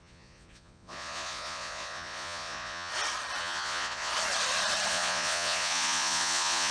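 A small 12-volt polishing machine switches on about a second in and runs, its buffing pad working compound over painted motorcycle bodywork. It grows louder in steps over the next few seconds, then runs steadily.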